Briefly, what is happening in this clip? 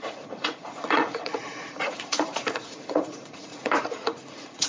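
Wooden boards being set down and stood up against each other on a wooden workbench: irregular knocks and clacks of wood on wood.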